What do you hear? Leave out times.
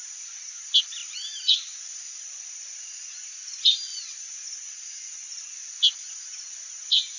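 Chalk-browed mockingbird calling.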